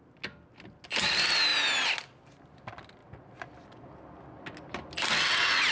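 Cordless impact wrench running on a car's wheel lug nuts in two bursts of about a second each, its pitch falling slightly during each burst. Light clicks come between the bursts.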